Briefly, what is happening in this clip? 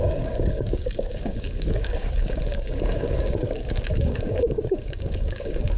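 Muffled underwater sound heard through a camera's waterproof housing.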